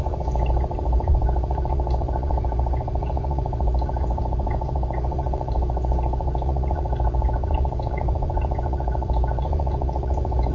The sound of an air filter in a fish tank. Apologies for the sniffle in the middle.